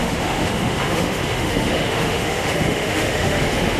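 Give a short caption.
Steady low mechanical drone of a ferry's engines.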